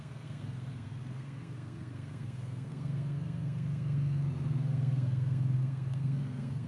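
Low engine rumble of a motor vehicle going by, building up to its loudest about four to five seconds in and then easing off.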